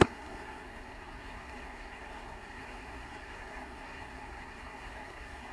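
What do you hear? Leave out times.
Steady running noise of a car on the road, low engine and road rumble.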